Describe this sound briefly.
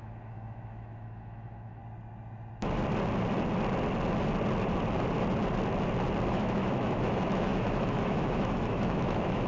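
Laverda M305 combine harvester running steadily while threshing barley, a constant engine hum.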